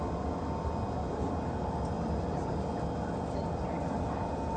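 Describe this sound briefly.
Interior of a moving SMRT C151 metro train: a steady rumble of wheels on rail and running noise.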